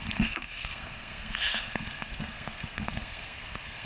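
Low, uneven rumble of a Toyota FJ Cruiser crawling over rocks, with one sharp knock about half a second in.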